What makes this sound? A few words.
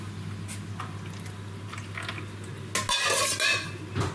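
pot and glass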